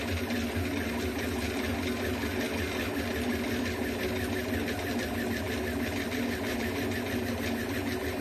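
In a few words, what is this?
3D printer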